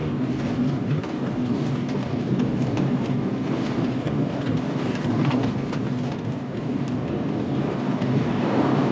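Rain on a moving car: many small scattered drop ticks over a steady low hum of road and engine noise.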